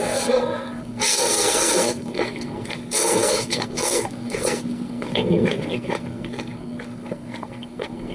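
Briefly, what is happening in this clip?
A person slurping instant ramen noodles in several long, noisy draws, with chewing and small clicks of wooden chopsticks against a stainless steel pan between them. A steady low hum runs underneath.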